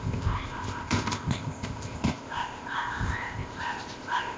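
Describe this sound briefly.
Cardboard carton being opened by hand: packing tape pulled off and flaps handled, with sharp clicks and scrapes. A dog barks and yips over and over.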